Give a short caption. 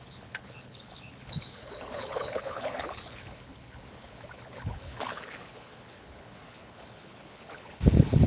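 Canoe paddle strokes swishing and splashing through calm water.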